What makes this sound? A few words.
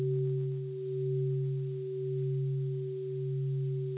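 bowl bell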